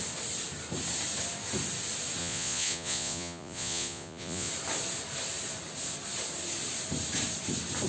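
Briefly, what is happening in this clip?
Felt chalkboard duster wiping chalk writing off a blackboard: faint, irregular rubbing strokes.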